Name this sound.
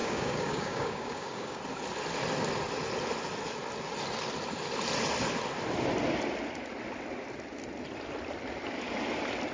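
sea waves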